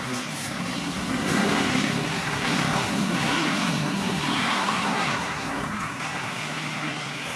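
A motor vehicle's engine running steadily, growing louder about one and a half seconds in and easing off in the last few seconds.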